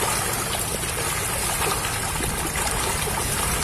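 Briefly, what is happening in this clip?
Pond fish (pacu, tilapia and Java barb) splashing at the water's surface in a feeding frenzy on scattered pellet feed, a continuous watery splashing.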